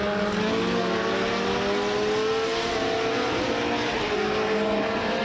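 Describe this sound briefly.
Racing car engines on track at full throttle, several at once, their notes climbing in pitch through the gears and dropping as cars pass.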